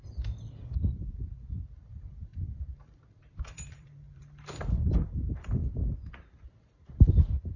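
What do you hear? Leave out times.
Harnessed Belgian mules shifting and stamping their hooves on a dirt barn floor: a run of irregular dull thumps. Occasional short clinks come from the harness and trace chains.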